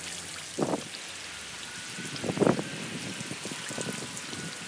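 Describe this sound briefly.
Rain falling onto standing water on the ground: a steady hiss and patter of drops.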